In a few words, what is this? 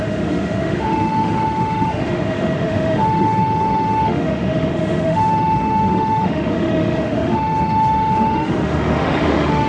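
level crossing alarm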